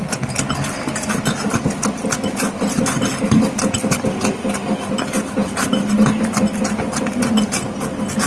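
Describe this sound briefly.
Hands kneading soft, sticky bread dough in a glass bowl: a dense run of small sticky clicks and squelches, with about three sharper knocks.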